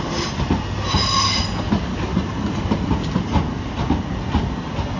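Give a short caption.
Southern Class 377 Electrostar electric multiple unit arriving at the platform, its wheels clicking steadily over rail joints above a low rumble.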